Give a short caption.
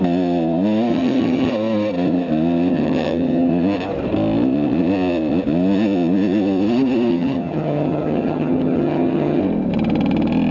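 Dirt bike engine ridden hard on a rough trail, its pitch rising and falling constantly with the throttle.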